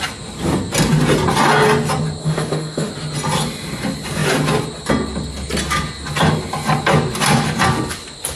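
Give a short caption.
Old rubber drive belt being worked off the pulleys in a John Deere 2510 tractor's engine bay by hand: irregular rubbing and scraping, with scattered clicks and knocks against metal.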